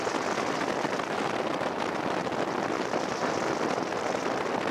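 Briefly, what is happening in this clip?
Steady, loud rushing noise of a boat under way: wind buffeting the microphone over the sound of the motor and water.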